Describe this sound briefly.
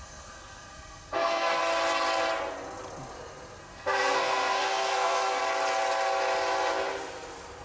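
Diesel locomotive air horn on a loaded CSX coal train, sounding a chord of several tones.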